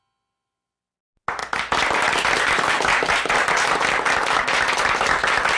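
A group of people applauding. The clapping starts suddenly after about a second and a half of silence and keeps up at an even level.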